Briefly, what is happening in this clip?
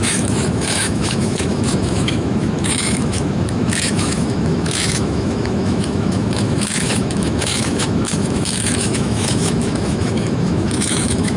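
Small scissors snipping lontar palm leaf (ental), cutting a fringe pattern into a folded piece: many short, sharp snips in quick, irregular clusters.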